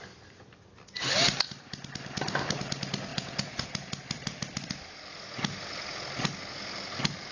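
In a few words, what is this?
model engine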